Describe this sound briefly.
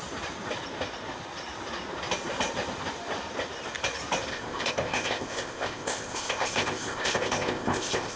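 Tobu 100 series Spacia electric limited express train departing and running past, its wheels clacking over the rail joints.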